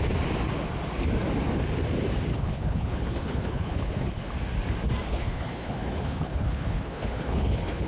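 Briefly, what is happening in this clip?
Small sea waves washing onto a sandy, rocky shore, with wind rumbling on the microphone.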